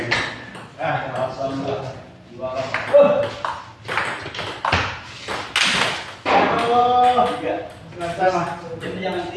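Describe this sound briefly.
A table tennis ball clicking back and forth off paddles and the table in quick rallies, with voices talking between points.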